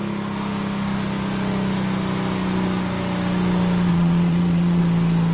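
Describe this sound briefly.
Turbocharged BMW M20 straight-six in an E30 race car running steadily at part throttle.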